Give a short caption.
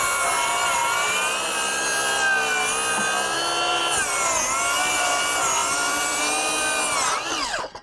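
DeWalt DCS570 20V 7-1/4-inch cordless circular saw, fitted with a thick-kerf blade, ripping along a pine board. Its motor whine dips in pitch a couple of times under load.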